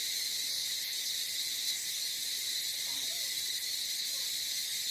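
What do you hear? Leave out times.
Steady, high-pitched drone of an insect chorus.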